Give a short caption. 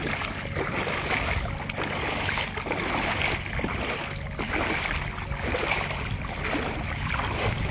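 Legs wading through knee-deep shallow seawater, sloshing at each stride, over a low wind rumble on the microphone.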